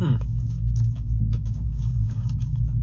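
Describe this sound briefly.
A person chewing fried food with small, soft clicks, over the steady low hum inside a car.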